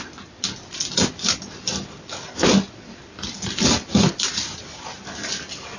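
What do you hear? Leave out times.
A long cardboard box being handled and opened: irregular bursts of cardboard and packing tape scraping and rustling.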